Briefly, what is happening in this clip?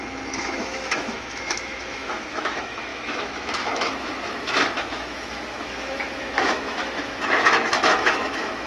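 Sumitomo hydraulic excavator running steadily while it digs and loads. Several bursts of clatter and crunching come from its bucket scraping into soil and rocks and dumping earth into a dump truck's bed.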